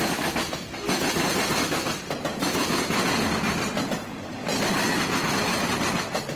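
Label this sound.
freight train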